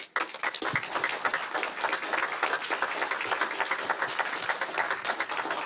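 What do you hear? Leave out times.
Audience applauding.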